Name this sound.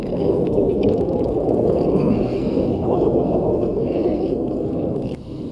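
fish splashing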